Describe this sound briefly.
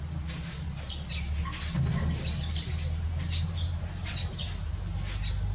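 Many quick, high chirps from small birds, over a steady low hum.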